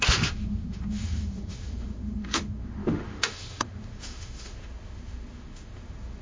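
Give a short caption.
Scattered knocks, clunks and footsteps on the floor of a standing 115-series train car, over the steady low hum of the train.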